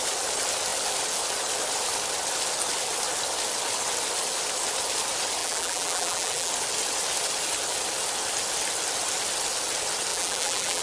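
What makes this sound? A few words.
rain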